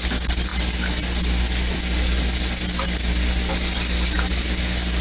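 Onions sizzling steadily in a cast-iron skillet, with a few light clicks from a whisk stirring cheese sauce in a stainless saucepan.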